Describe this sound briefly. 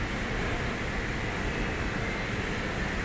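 Steady outdoor background noise: an even hum and hiss with no distinct events.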